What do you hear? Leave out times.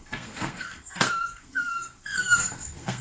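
Staffeteer puppies whimpering and squealing.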